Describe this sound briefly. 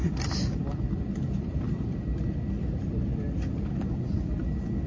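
Steady low rumble of an Airbus A319's cabin on the ground before departure.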